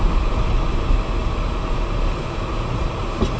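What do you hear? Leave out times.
Steady low rumble of a car driving, heard from inside the cabin.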